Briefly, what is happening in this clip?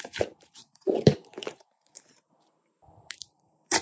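Hands squeezing, stretching and folding glossy slime dotted with small foam beads: irregular runs of wet crackling and popping, with a few single sharp pops and short quiet pauses.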